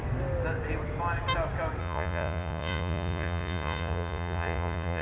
Castle Donington, UK - british motorcycling grand prix 2002 ... qualifying ...
british motorcycle grand prix 2002 ... qualifying ... single point mic to sony minidisk ... commentary ... time approximate ...